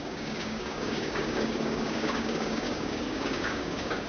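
Steady rushing background noise with a low hum underneath, with no clear single event standing out.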